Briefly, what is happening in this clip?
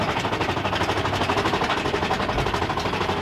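Mine-train roller coaster being hauled up a chain lift hill: a fast, steady mechanical clatter from the lift chain and ratcheting track.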